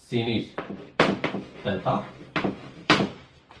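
Chalk tapping and scraping on a blackboard as terms of an equation are written, with several sharp taps of the chalk on the board, between brief muttered speech.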